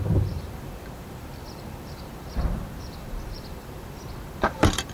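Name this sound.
arrow impact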